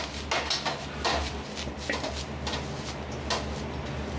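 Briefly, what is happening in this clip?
Ramen kitchen work: metal utensils, pots and bowls knocking and clinking.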